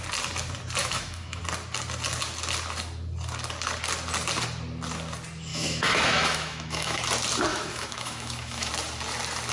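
Thin plastic bag crinkling and rustling as it is handled and opened, with a run of small crackles and one loud, sharp crackle about five and a half seconds in.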